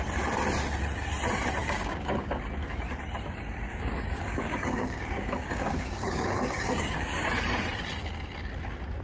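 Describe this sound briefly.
Electric 1/8-scale RC short-course truck, a Hobao Hyper SC8 on a 4S LiPo, driving on loose gravel: drivetrain whirring and tyres crunching, the sound rising and falling as it speeds up and slows.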